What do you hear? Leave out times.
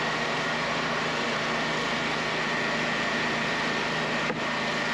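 Sawmill machinery running steadily: a Detroit diesel engine, a blower and a generator, with a board edger turning over.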